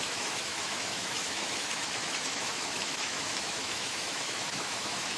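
A small waterfall's falling curtain of water splashing onto rocks, a steady, even hiss with no let-up.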